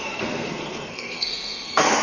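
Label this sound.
badminton racket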